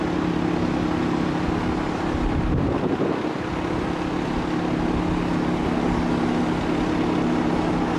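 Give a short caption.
Steady mechanical drone: an even rush of noise with a constant low hum beneath it, unchanging throughout.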